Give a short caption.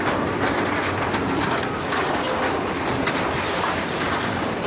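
Caterpillar 328D excavator's diesel engine running steadily under load while its demolition grapple tears into a wood-frame building: continuous crunching and splintering of timber and scraping, squealing sheet-metal roofing, with sharp cracks and knocks throughout.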